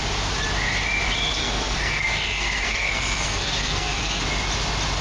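A few short bird chirps and twitters about a half to three seconds in, over a steady background hiss and low hum.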